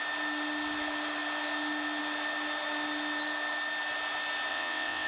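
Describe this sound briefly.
CNC router's high-speed spindle running with a steady high whine as its cutter carves a pattern into a wood panel. A lower hum underneath drops out briefly a few times as the cut goes on.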